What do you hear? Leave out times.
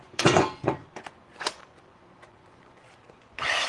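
Ridgid cordless power tools being handled.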